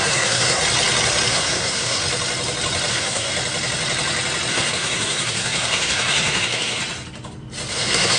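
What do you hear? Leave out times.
Wood lathe spinning a walnut bowl.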